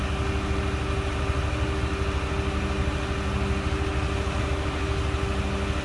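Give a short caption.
Heavy machinery engine running steadily with a constant hum while a concrete pump's hydraulic boom unfolds.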